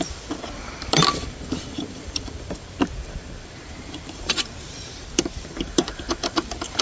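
Small metal clicks and rattles of hand-fitted parts: a sawmill blade lube system's cable and fittings being attached to the steel frame, with one louder click about half a second in, over a low steady rumble.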